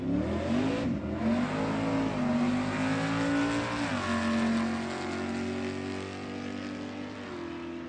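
Two drag cars, one a red Corvette, launching hard off the line with their engines revving in quick rises and falls of pitch, then climbing steadily through the gears. The pitch drops sharply about halfway through as they pass, and the engine sound fades as the cars pull away down the strip.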